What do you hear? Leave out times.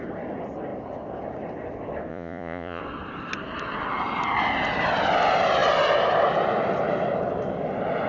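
Radio-control model jet's turbine engine making three fast passes.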